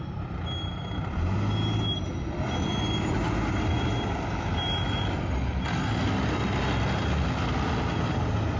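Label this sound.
fire engine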